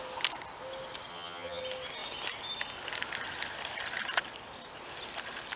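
Scattered light clicks and ticks of a spinning reel and fishing line being handled close by, over faint bird calls.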